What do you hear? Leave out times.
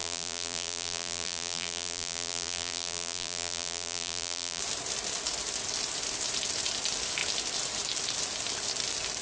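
Heavy wet snow falling: a steady hiss with many fine ticks of flakes landing, like light rain.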